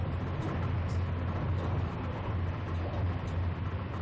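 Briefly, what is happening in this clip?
Running noise of a passenger train heard from inside the carriage while moving at speed: a loud, steady rumble with a constant low hum and faint scattered high clicks.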